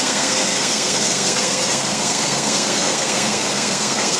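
Automatic gantry car wash running: its rotating brushes scrub the car under water spray, over a steady low hum from the machine's motors.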